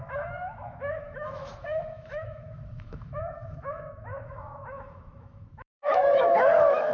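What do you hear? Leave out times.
A pack of hunting dogs baying while running a rabbit, several voices overlapping.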